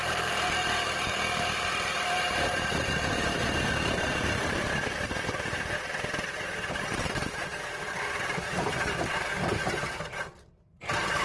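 Handheld power saw cutting through a car's steel exhaust pipe, running steadily with a harsh buzzing and grinding. It stops for about half a second near the end, then starts cutting again.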